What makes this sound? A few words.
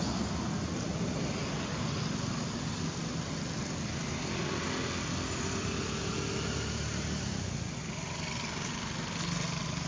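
road traffic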